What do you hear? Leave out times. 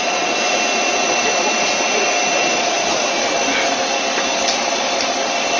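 Doosan CNC lathe running: a steady whirring hiss with several constant whines, plus a few faint clicks.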